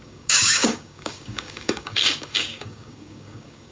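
Handling noises close to the microphone: a loud burst of rustling about half a second in, ending in a sharp click, a few lighter clicks, then two more rustles a little after two seconds.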